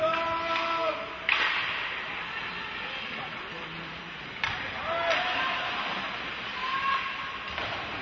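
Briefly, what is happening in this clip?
Live women's ice hockey play heard across a rink: high-pitched shouts and calls from the players over the hall's steady hum. Sharp cracks from the play stand out.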